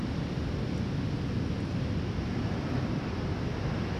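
Steady rush of moving water where a stream pours into the lake, a constant, deep noise that does not let up.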